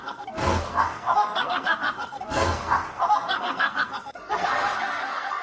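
Laughter, looped so that the same stretch repeats about every two seconds, each repeat opening with a sharp thump. About four seconds in it changes to a different, steadier stretch of laughter.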